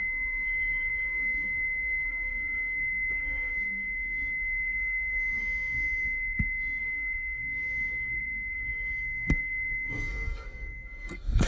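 Honda Jazz's dashboard warning buzzer, a steady high-pitched tone sounding with the headlights switched on. It cuts off about half a second before the end, followed by loud knocks and rustling.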